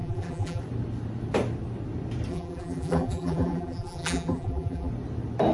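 Bottles and seasoning containers knocking and clicking against a kitchen cabinet shelf as they are taken out and handled, about five separate knocks with the loudest near the end, over a low steady hum.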